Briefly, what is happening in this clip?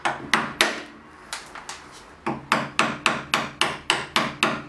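A mallet striking a wood chisel, chopping out the waste between dovetail pins.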